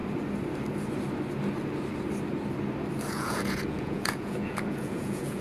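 Embroidery thread drawn through fabric and the cloth rubbing under the hands during hand stitching, soft rustles over a steady low hum, with a brief rustle and two small clicks a little past halfway.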